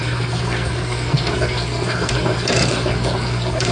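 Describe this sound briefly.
Steady running-water noise over a low steady hum.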